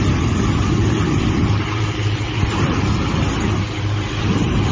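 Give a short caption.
Petrol-engined balloon inflator fan running steadily at full speed with a constant low hum and a slight regular surge, blowing cold air into a hot air balloon envelope during cold inflation.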